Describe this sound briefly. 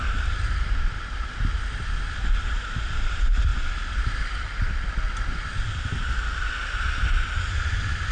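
Steady rush of muddy flash-flood water running through a sandstone slot canyon, with low wind buffeting on the microphone and a few soft thumps.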